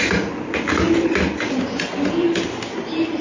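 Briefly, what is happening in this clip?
Irregular small clicks and taps of plastic parts being handled and unclipped as an energy meter's counter register and its little drive motor are pried out of the casing.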